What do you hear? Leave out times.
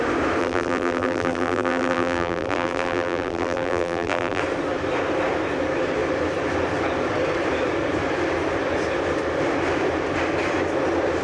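Saint Petersburg metro train heard from inside the carriage, running with a steady loud rumble of wheels and rails and occasional clacks over rail joints.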